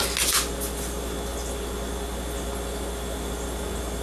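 A few brief clicks of tarot cards being handled in the first half-second, then a steady low room hum.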